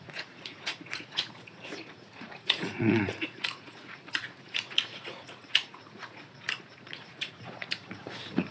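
Close eating sounds: irregular wet mouth smacks and chewing clicks, several a second, from people eating rice and curry with their hands, with a brief vocal sound a little over two and a half seconds in.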